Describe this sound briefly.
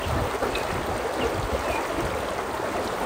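Forest stream with water running steadily in an even, continuous rush.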